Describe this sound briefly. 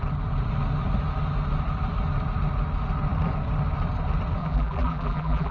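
Loud, steady wind rush buffeting the microphone of a bicycle-mounted action camera on a fast road-bike descent, mixed with tyre noise on asphalt.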